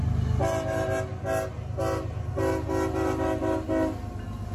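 Diesel locomotive air horn sounding four blasts, the last one the longest, over the steady low rumble of the passing locomotive and train.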